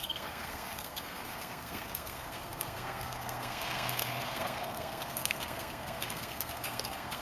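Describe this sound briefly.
Hoofbeats of a saddled horse moving at a walk and jog on sand arena footing, a run of soft regular thuds.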